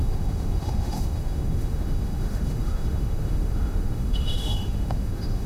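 Outdoor background: an uneven low rumble throughout, with a few short, high bird-like chirps about four and five seconds in.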